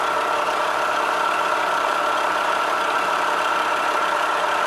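Vertical milling machine's motor running, a loud, even whine over a hiss.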